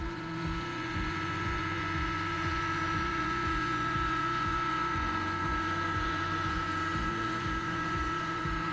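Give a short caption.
Electric 1/5-scale RC Huey helicopter hovering: a steady whine from its electric motor and drivetrain over the rapid low beat of the main rotor blades.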